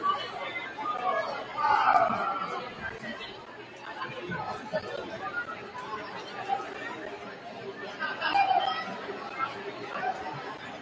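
Indistinct chatter of several people talking at once in a large gymnasium, with no single voice clear.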